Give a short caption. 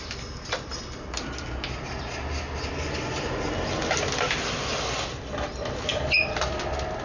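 A dry twig pigeon nest being pulled loose and handled by gloved hands.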